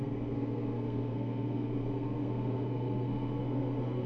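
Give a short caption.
Honda Gold Wing motorcycle engine running steadily at cruising speed, heard from on the bike.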